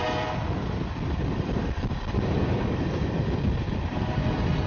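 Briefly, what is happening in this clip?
Freight train led by diesel locomotives passing close by, the engines rumbling.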